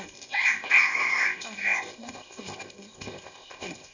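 A rooster crowing once, starting about half a second in and lasting about a second and a half.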